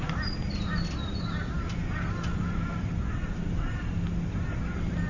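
Birds calling in a busy chorus of short, repeated honking notes, with a few high thin whistles early on, over a steady low hum.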